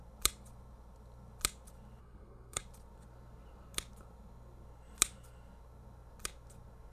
Sound effects > Objects / House appliances
OBJOffc-Blue Snowball Microphone Scissors, Small, Snipping Nicholas Judy TDC
Small scissors snipping.
foley, small, Blue-Snowball, scissors, Blue-brand, snip